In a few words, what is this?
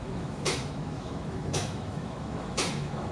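footsteps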